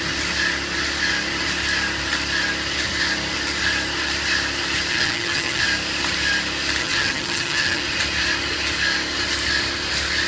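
Steady mechanical hum of a running motor, even and unchanging, with low droning tones.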